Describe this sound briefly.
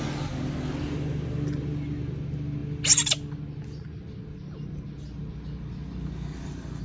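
Steady low hum of a running motor.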